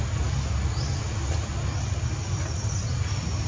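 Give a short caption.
Outdoor background: a steady low rumble with a few faint high chirping sweeps above it.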